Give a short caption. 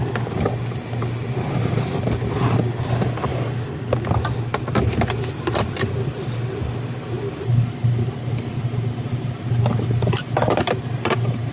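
Steel rulers being handled and set down on leather and a cutting mat.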